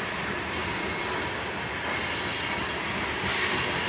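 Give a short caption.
Loaded coal hopper cars of a freight train rolling past on a curve while climbing a grade: a steady rumble of steel wheels on rail, with wheel squeal rising and fading now and then.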